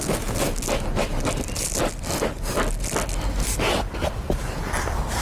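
Rubber pet hair brush scrubbing cloth seat upholstery in short, irregular strokes, two or three a second.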